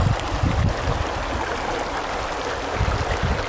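Shallow rocky mountain stream running over stones, a steady rushing of water, with a few low bumps on the microphone.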